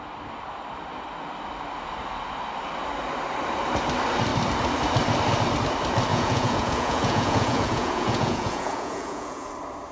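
Two coupled Class 150 Sprinter diesel multiple units running out of a tunnel and past. The diesel and rail noise swells to a peak about halfway, with a rapid clatter of wheels as the carriages go by, then fades away.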